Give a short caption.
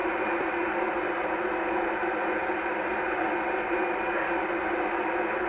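A small motor running with a steady, unchanging hum.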